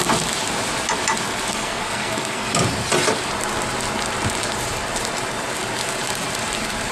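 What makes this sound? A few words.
frying pan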